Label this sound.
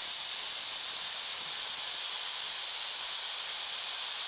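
static hiss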